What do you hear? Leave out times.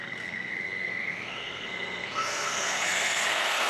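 Brushless RC truck with a Castle 1415 motor passing on asphalt: a high-pitched motor whine with tyre noise rises as it comes near and falls away as it goes off.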